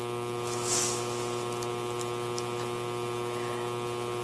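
Steady electrical mains hum, a buzzy stack of even tones over a light hiss, with a brief soft hiss about a second in.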